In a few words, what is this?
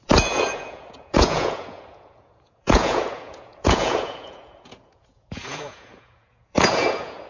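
pistol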